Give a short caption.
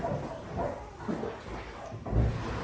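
Five-week-old Australian Shepherd puppies yipping and whining in a run of short, high calls.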